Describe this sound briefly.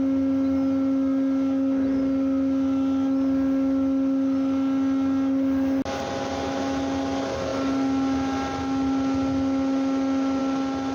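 Hydraulic mooring winch on a ship's bow running with a loud, steady hum of fixed pitch.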